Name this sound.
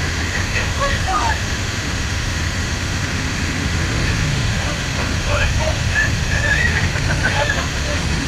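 jeep engine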